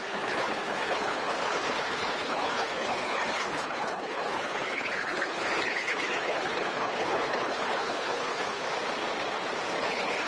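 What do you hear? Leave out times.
Racing kart engine heard on board, its pitch rising in long sweeps again and again as the kart accelerates, under a loud steady rushing noise.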